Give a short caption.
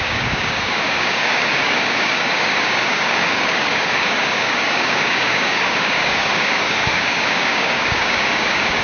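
Waterfall cascading over rock ledges: a steady rushing hiss of falling water, even in level throughout.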